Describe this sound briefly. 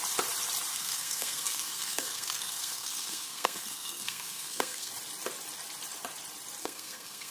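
Boiled amla (Indian gooseberry) segments sizzling in hot oil in a pan as they are added, with scattered sharp clicks now and then. The sizzle slowly dies down.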